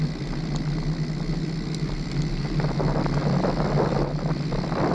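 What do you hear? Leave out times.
Mountain bike rolling along a dirt forest trail: rumbling tyres and wind on the handlebar microphone, with small rattles and knocks over bumps.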